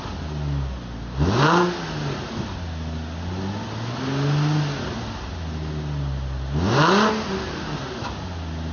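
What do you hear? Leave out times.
Nissan 350Z's 3.5-litre V6 through a Circuit Werks single-exit catback exhaust with its silencer removed and test pipes in place of the catalytic converters.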